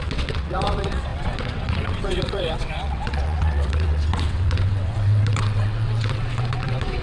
The City of Brighton and Hove, Vereinigtes Königreich - Brighton, public basketball field
At the Brighton seaside at a public basketball field. The sound of bouncing balls echoing on the concrete floor, squeeking sport shoes plus voices of the players and passengers.
international city scapes - topographic field recordings and social ambiences
The City of Brighton and Hove, UK